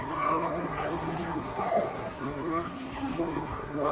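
Several children's voices shouting and chattering over one another, with no single clear speaker.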